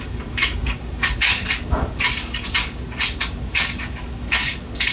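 Short irregular scrapes and clicks of a screw being tightened into the metal frame of a garment rack, about a dozen of them, unevenly spaced.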